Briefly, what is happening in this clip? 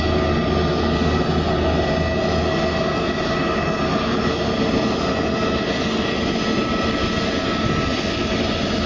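Airbus A320neo's CFM LEAP-1A turbofan engines running at taxi power: a steady jet whine with several held tones over a broad rush.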